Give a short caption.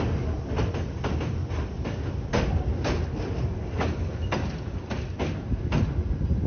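R42 subway train running past on an elevated steel structure.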